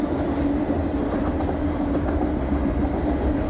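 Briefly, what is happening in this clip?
Double-stack container train's well cars rolling past: a continuous rumble of steel wheels on rail with a steady droning hum.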